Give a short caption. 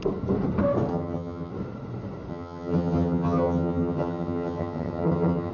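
A JR 211 series 3000 electric multiple unit heard from inside the passenger cabin as it pulls away from a station and gathers speed. The running noise grows louder, with wheels clicking over rail joints.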